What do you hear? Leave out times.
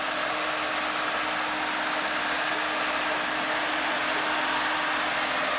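Kubota ARN460 crawler combine harvester running loud and steady under working load as it drives into and cuts standing rice.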